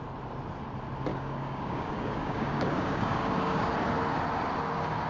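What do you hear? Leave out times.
Road traffic noise.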